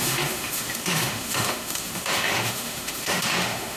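Metal baking tray of meatballs being slid out along a wire oven rack and lifted out, with a few sharp metal clacks and scrapes over a faint steady hiss.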